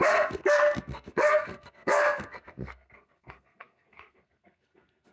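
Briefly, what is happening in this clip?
Part Great Pyrenees dog barking in excitement.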